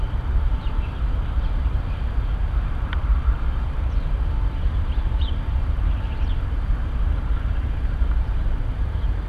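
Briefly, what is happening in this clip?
Outdoor background: a steady low rumble with a few faint, short bird chirps.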